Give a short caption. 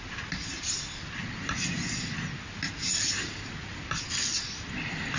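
Kitchen knife blade drawn in light passes across a wet 2000-grit Chinese natural whetstone covered in slurry.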